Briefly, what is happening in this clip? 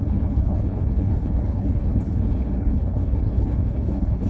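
Steady low rumble inside a parked car's cabin, with a few faint short clicks.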